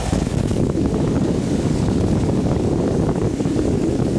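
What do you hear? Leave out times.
Wind rushing and buffeting over the microphone of a light aircraft in flight, a loud, steady, low rumble.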